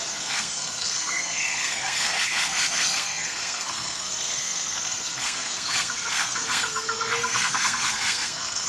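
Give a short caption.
Birdsong ambience.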